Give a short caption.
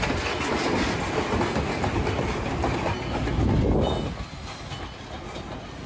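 Wabash EMD F7A diesel locomotive working past.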